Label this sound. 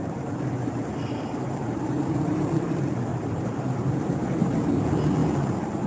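background rumble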